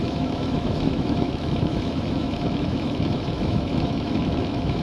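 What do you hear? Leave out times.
Steady wind rush on the microphone and tyre-on-road noise from a camera mounted on a road bicycle riding at racing speed.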